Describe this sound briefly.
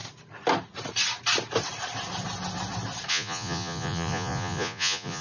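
A power tool running in spells: a steady hiss over a low motor hum, broken by many short stops.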